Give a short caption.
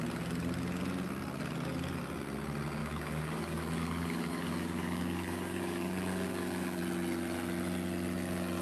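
Diesel tractor engine running loud and steady under heavy load, dragging another tractor.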